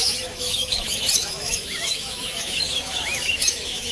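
A flock of caged budgerigars chattering: a dense, unbroken stream of high chirps and warbles from many birds at once.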